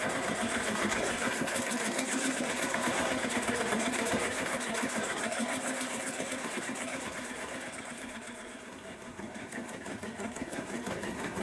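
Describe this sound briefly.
Field Marshall tractor's single-cylinder two-stroke diesel, freshly started by a shotgun cartridge, running at idle with a rapid, even beat.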